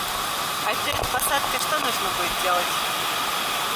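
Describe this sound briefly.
A faint, steady hiss with scattered sharp clicks.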